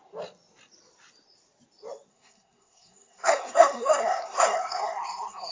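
Dogs barking and yipping at each other through a kennel fence: a few short barks at the start, a lull, then a quick run of excited yips and whines from about three and a half seconds in.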